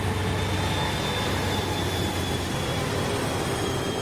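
BNSF freight train rolling past, a steady rumble of wheels and cars on the rails.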